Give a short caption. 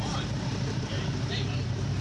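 A sports car engine idling steadily close by, with no revving.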